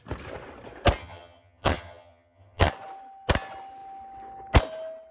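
A string of about six handgun shots, roughly one a second. Steel targets clang on hits, each ring holding a clear tone for a second or so after the shot.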